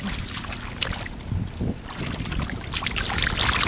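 Shallow muddy water sloshing and splashing as it is worked by hand, in short irregular splashes over a steady low rumble.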